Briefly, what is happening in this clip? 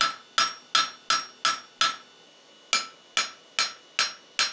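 Hand hammer striking red-hot railroad-spike steel held in tongs on an anvil.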